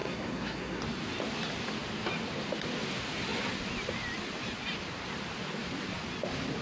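Outdoor bankside ambience: a steady hiss of wind and rustling reeds, with a few faint clicks, one sharp click about two and a half seconds in, and a short bird chirp about four seconds in.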